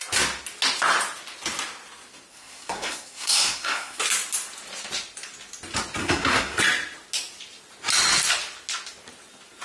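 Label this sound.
power saw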